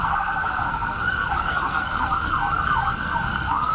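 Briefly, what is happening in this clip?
Emergency vehicle siren.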